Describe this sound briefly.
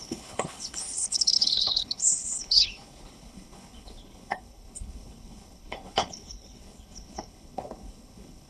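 Small birds chirping.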